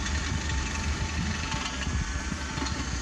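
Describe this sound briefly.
Cordless drill running steadily, its bit drilling out a rivet that holds the front clamp on a metal snowmobile clutch guard.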